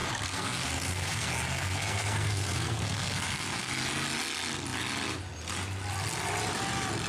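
Demolition derby cars' V8 engines running loudly under throttle, with a brief drop in the engine noise a little before five and a half seconds in.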